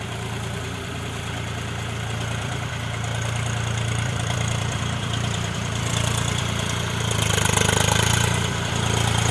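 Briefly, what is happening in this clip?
Swaraj 735 FE tractor's three-cylinder diesel engine running steadily under load while ploughing a flooded paddy field.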